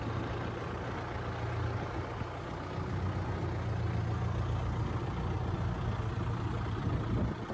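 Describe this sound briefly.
Kubota MU4501 tractor's four-cylinder diesel engine running steadily under load as it pulls a stone-weighted frame leveller through tilled soil, heard close up from the driver's seat.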